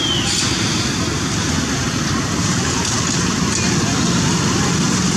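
Outdoor background: a steady low rumble, with a short high falling chirp a little under half a second in and a few faint clicks.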